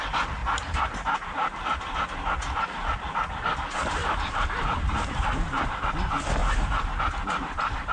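Harnessed sled dogs panting quickly and steadily, about four to five pants a second.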